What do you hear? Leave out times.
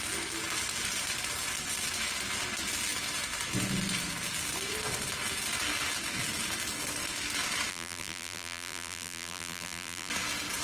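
E6010 stick-welding arc running a vertical-up bead on steel plate.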